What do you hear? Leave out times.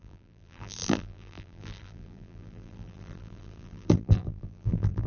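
Metal panels of a small-form-factor PC case being handled and fitted: an irregular series of clicks, knocks and short scrapes as the outer shell slides on and seats, with a few heavier knocks.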